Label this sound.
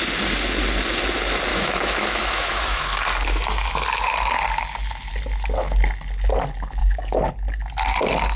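soda pouring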